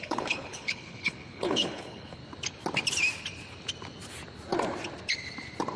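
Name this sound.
tennis rally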